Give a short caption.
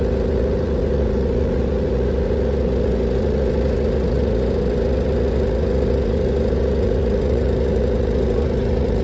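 Doosan 30 kVA diesel generator set running steadily at no load, its engine drone holding an even pitch and level.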